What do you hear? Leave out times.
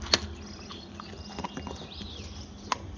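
A dog gnawing a large stewed bone, its teeth cracking and clicking on the bone in scattered sharp knocks.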